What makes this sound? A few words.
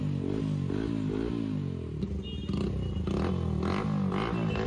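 motorcycle exhaust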